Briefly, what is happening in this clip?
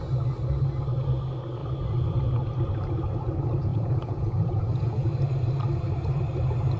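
Muffled underwater sound beside a submerged snorkeler: a steady low rumble.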